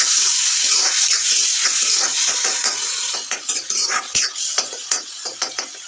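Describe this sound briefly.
Chopped tomatoes and onions sizzling in hot oil in an iron kadhai, with a metal spoon scraping and clinking against the pan. A steel plate lid clatters on the rim.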